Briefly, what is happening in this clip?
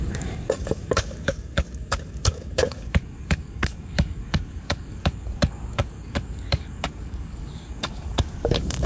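Repeated chopping.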